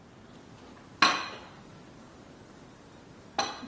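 A metal fork clinks against a ceramic plate twice, about a second in and again near the end; each strike rings briefly, the first louder.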